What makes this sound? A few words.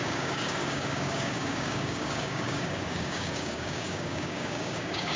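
motorcycle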